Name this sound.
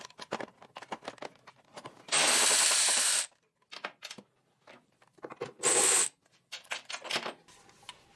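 power tool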